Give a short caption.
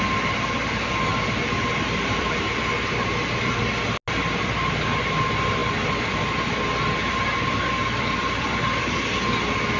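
A steady mechanical whir and hiss with a thin, unchanging whine.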